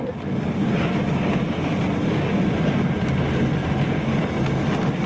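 Lisbon tram running along the street, heard from inside the driver's cab: a steady low drone of the motor and wheels on the rails.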